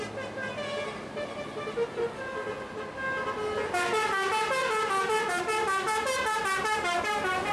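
Bus 'telolet' multi-tone air horn playing a tune of stepped notes. About four seconds in it gets louder and switches to quick alternating notes.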